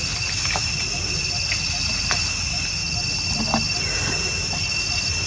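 Steady insect chorus, two unbroken high-pitched drones with a faster pulsing trill among them, over a low rumble, with a few faint clicks.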